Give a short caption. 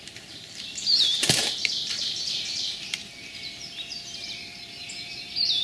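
Birds calling with short, repeated whistled notes that drop in pitch.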